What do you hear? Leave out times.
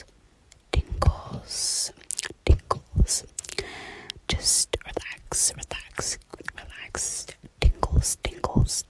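A person whispering close to the microphone, with breathy hisses broken up by many sharp clicks and a few low thumps in an irregular rhythm.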